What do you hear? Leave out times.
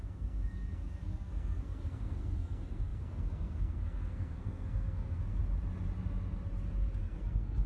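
Mercedes-Benz engine and road rumble heard from inside the cabin while driving, with a faint whine that drifts up and down in pitch. The owner takes the whine for the power steering and self-leveling suspension pump, because a new genuine Mercedes belt tensioner has not cured it.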